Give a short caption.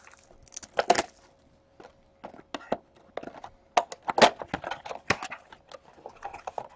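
Plastic shrink-wrap being torn and crinkled off a sealed trading-card blaster box, with scattered crackles and sharp taps as the cardboard box is handled and opened.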